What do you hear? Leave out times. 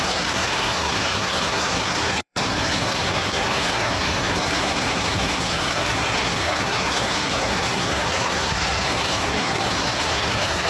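Rain and hail falling steadily.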